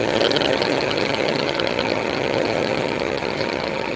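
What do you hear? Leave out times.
Buell 1125R's V-twin engine accelerating hard.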